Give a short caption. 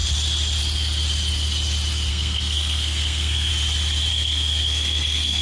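Compressed air hissing and whistling out of a drip-line irrigation system's emitters as the lines are blown out with a compressor for winterizing: a steady high whistle that wavers slightly in pitch, over a steady low rumble.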